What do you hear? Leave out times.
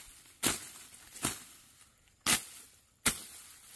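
Hand sickle slicing through rice stalks at the base.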